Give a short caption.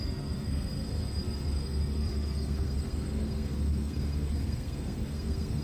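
Steady low rumble of running machinery.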